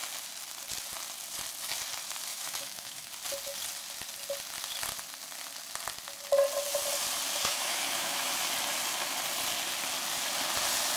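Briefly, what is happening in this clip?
Chestnut mushrooms sizzling in a stainless steel pan.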